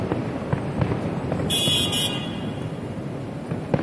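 Distant fireworks booming over steady street traffic noise, with three sharp bangs: one right at the start, one about a second in, and one near the end. A brief high-pitched sound, like a short horn toot, comes about two seconds in.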